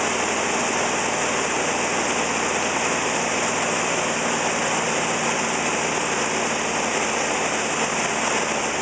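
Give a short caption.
Steady cockpit drone of a light aircraft's piston engine and propeller with wind noise, heard from inside the cabin on approach.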